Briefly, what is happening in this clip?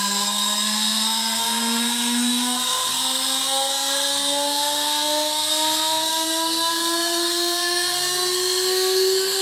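2.2 kW water-cooled Chinese spindle on a CNC wood router, on its first test run.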